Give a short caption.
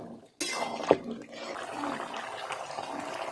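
Chicken curry simmering and bubbling in a metal kadai over a wood fire, its water just added to the fried meat.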